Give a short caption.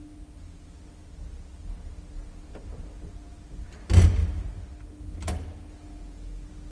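Luth & Rosén elevator running: a steady machinery hum with a series of clunks and thuds.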